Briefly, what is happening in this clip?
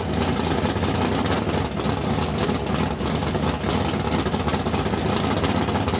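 Two big-rim donk drag cars rumbling heavily at the starting line.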